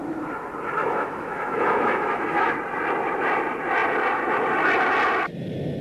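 Aircraft engine droning, its pitch wavering slightly; a little over four and a half seconds in it cuts sharply to a deeper, steadier engine hum.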